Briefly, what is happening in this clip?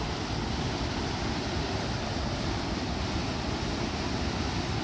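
Steady rush of water pouring over Shoshone Falls on the Snake River, an even noise with no breaks.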